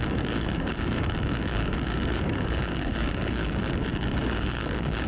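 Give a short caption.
Steady rush of wind over the microphone, mixed with the running noise of the vehicle that carries the camera down a mountain road.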